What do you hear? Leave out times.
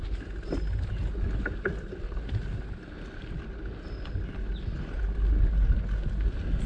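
Mountain bike rolling over a dirt singletrack trail: a steady low rumble from the tyres and wind on the mic, with scattered knocks and rattles as the bike goes over bumps.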